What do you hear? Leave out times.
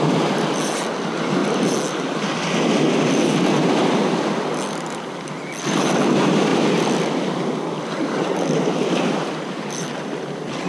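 Small sea waves breaking and washing up a shingle beach.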